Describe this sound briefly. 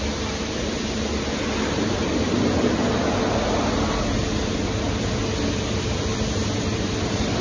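Pressure washer jet spraying water onto a foam-covered car: a steady hiss of spray with a steady hum underneath.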